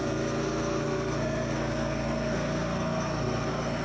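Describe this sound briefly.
A pressure washer's engine running with a steady hum and hiss, unchanging throughout.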